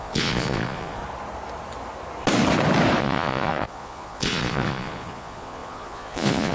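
Two firework canister shells going off in turn. Each launches from its mortar tube with a sharp thump, then about two seconds later bursts with a louder bang, followed by more than a second of dense crackling and fizzing from strobe stars.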